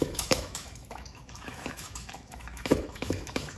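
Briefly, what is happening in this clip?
Welsh corgi eating chunks of carrot and other vegetables from a plastic slow-feeder bowl. Irregular chewing and crunching is mixed with sharp clicks as it picks pieces out of the bowl.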